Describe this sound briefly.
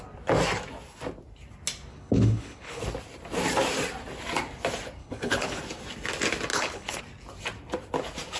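Unpacking a small cardboard box: cardboard being slit, flexed and opened, a foam or plastic wrapping rustling, and a few sharp knocks as parts are set down on the bench.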